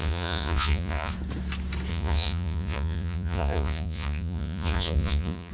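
Boat engine idling as a steady low drone, with a few sharp knocks on the deck and brief snatches of voices.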